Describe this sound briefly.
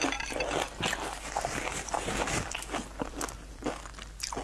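Close-miked eating sounds: crisp crunching bites and chewing of crumb-coated fried food, in irregular bursts.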